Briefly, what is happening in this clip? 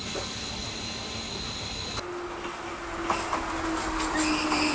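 KiHa 40 diesel railcar running on the rails.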